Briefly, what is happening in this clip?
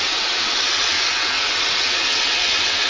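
Steam locomotive letting off steam.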